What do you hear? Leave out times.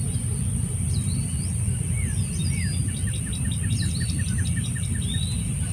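Outdoor ambience of small birds chirping over a steady low rumble and a steady high-pitched whine, with a few sharp taps.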